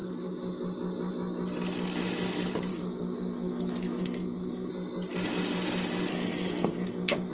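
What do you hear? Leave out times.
Industrial straight-stitch sewing machine sewing a folded finishing seam through denim. It runs with a steady hum, in several louder stitching runs.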